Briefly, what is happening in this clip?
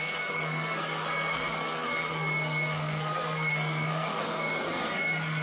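Royal commercial upright vacuum cleaner running on carpet: a steady motor hum with a thin high whine above it.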